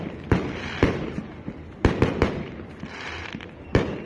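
Aerial firework shells bursting overhead: a string of about eight sharp bangs, some coming in quick clusters of two or three, each trailing off briefly.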